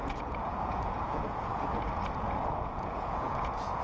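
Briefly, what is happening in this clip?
Steady roar of car traffic on the adjacent bridge roadway, mixed with a low wind rumble on the bicycle-mounted microphone while riding.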